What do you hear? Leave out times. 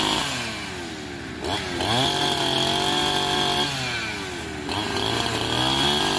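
Chainsaw cutting into wooden log pieces.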